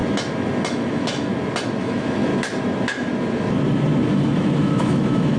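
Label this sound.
hammer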